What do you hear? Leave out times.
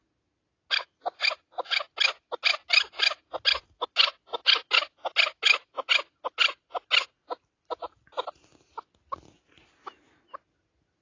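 Chukar partridge calling.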